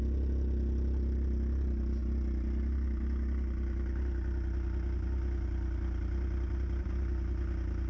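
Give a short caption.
Yamaha RS Vector snowmobile's four-stroke three-cylinder engine idling steadily.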